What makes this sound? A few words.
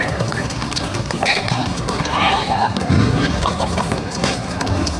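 referee whistle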